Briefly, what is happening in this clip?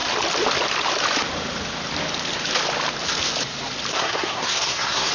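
Fish being cleaned with a knife on a cutting board: continuous scraping broken by sharp chopping strikes.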